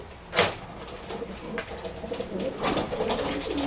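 Racing pigeons cooing, the low rolling coos building up in the last second or so. Two sharp knocks near the start come from the metal pigeon crate being handled as birds are loaded.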